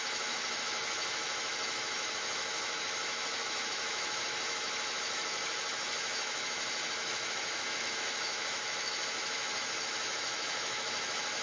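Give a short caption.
Injection pump test stand running a Bosch VE rotary diesel injection pump with 7x.011 sac injectors spraying into the stand's measuring cylinders: a steady mechanical whirr with a hiss of fuel spray.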